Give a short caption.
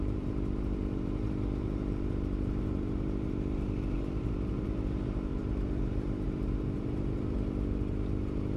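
Kawasaki ZX-25R SE's 250 cc inline-four engine idling steadily through an SC Project titanium exhaust.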